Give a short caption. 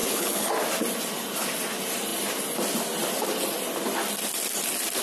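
Handling noises of a cardboard tablet box being opened.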